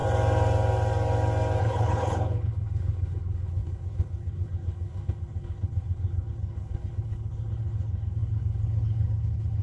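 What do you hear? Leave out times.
A pair of BNSF diesel locomotives passing close by with a heavy engine rumble.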